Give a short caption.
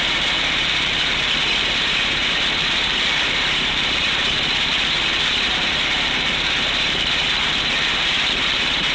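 Truck-mounted drill rig driving an air hammer through solid rock for a power pole hole: a loud, steady, unbroken clatter, with the rig's engine running underneath and compressed air blasting rock dust out of the hole.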